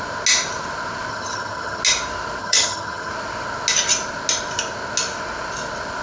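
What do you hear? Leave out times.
Metal serving spoons clinking and scraping against a stainless steel saucepan and a ceramic plate as food is scooped out and served: irregular sharp clinks, some in quick pairs, over a faint steady hum.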